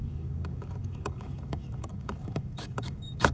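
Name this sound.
metal hardware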